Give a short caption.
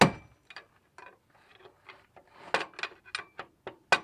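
Hammer blows on a steel bar set in the hub of a rusted A/C compressor clutch on a 1999–2005 Venture/Silhouette/Montana van, metal ringing with each strike. Scattered knocks and scraping first.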